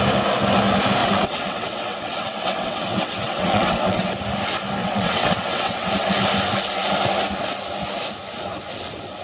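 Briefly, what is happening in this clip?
Turboprop engines of a North American OV-10A Bronco running as it taxis.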